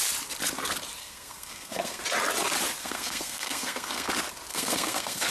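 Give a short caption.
Rustling of a fabric backpack and its straps as it is lifted and hung on a branch hook, with a few sharp clicks and knocks of handling.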